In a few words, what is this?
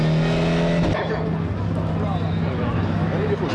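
race car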